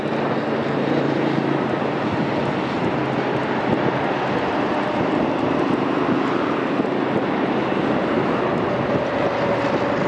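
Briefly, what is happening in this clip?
Electric commuter trains running on the rails as a steady rumble.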